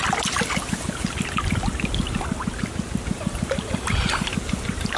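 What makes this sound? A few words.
water splashing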